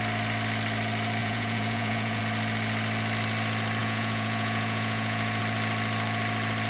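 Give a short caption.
Isuzu diesel generator engine running at a steady, unchanging speed, loud and even. Its glow plugs are dead, and it was brought to life with a flame at the intake.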